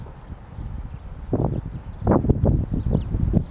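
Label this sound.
wind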